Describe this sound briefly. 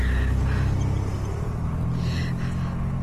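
A car's engine rumbling as it pulls away and fades, with a woman's strained, pained gasps and breaths over it.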